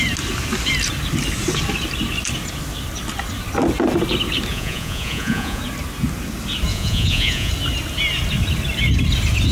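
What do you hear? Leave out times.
Outdoor ambience with faint chirps and a few sharp clicks.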